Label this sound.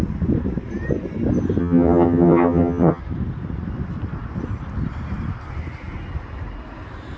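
wind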